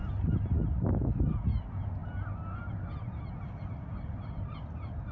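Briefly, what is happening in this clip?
A flock of birds calling over and over in short quick calls, over a steady low rumble of ship engines.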